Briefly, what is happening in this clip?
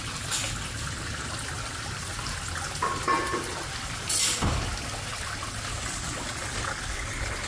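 Water trickling and splashing steadily into a garden koi pond, faint, over a low rumble.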